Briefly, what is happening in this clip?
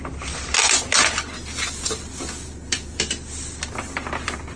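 Clear plastic clamshell food container being opened by hand: two quick snaps as the lid unclips.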